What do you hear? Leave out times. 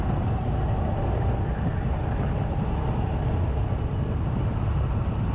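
Two-seater go-kart running steadily at speed, heard from on board the kart.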